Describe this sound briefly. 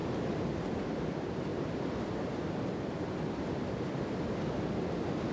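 Whitewater river rapids rushing, a steady, even wash of water noise.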